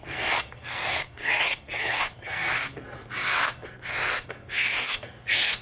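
A person pishing: a run of about ten hissed "pshhht" bursts, roughly two a second, imitating the scolding alarm songbirds give when they have spotted a predator such as a cat.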